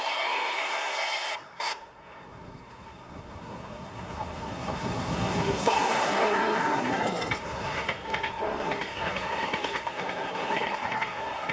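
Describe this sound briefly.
An ALCo diesel locomotive of Indian Railways sounds its multi-tone horn in a held blast that cuts off.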